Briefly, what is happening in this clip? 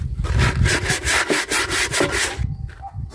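Sandpaper rubbed by hand against the rusty inside of an old cast-iron pot, quick back-and-forth scraping strokes in several bouts with short pauses between them: rust being sanded off the pot before it is seasoned.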